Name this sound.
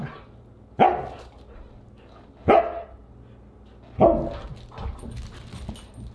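dog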